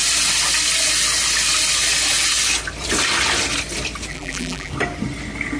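Kitchen tap running into a nonstick frying pan as it is rinsed by hand. The water stops about three seconds in, followed by a short splash as the pan is tipped and a few light clanks. A sharp knock near the end, the loudest sound, comes as the pan is set down on the stove.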